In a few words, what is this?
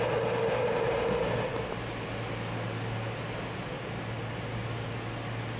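train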